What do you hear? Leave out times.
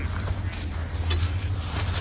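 Pickup truck engine idling: a steady low rumble with a faint hum over it.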